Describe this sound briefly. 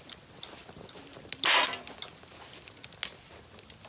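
Wood fire of scrap lumber burning in a grill tray, crackling with irregular sharp pops and snaps.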